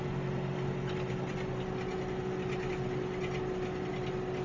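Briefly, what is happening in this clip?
Kioti NX6010 tractor's diesel engine running steadily at working speed, driving a BH26 rotary cutter (bush hog) mowing clover. It is a constant, even hum that holds the same pitch and level throughout.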